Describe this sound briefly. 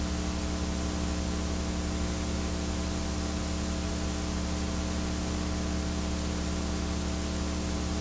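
Steady electrical mains hum with a buzzy overtone series over hiss. The level never changes and no arena or crowd sound comes through.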